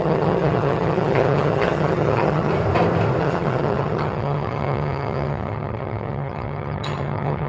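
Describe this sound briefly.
Boeing 737-800's CFM56-7B turbofan engines running at low taxi power: a steady jet rumble with a held whine.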